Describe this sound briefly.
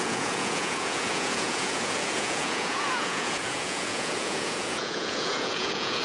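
Ocean surf breaking and washing up a sandy beach, heard as a steady rushing noise.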